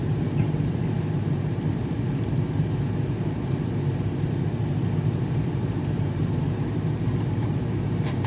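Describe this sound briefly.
A steady low hum, like room machinery or an appliance, runs unchanged under a faint background hiss.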